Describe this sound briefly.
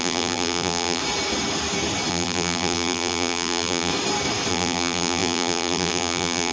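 Large engine lathe turning a 1.4301 (304) stainless steel pipe, its tool cutting along the spinning workpiece.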